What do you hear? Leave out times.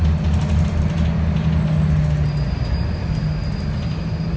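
Scania L94UB CNG city bus engine and ZF 5HP502 automatic gearbox running under way, heard from inside the passenger cabin.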